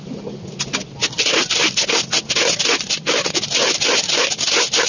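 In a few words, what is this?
rubbing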